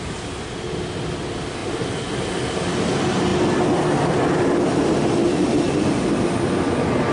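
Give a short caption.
A 413 series electric multiple unit running in along the platform.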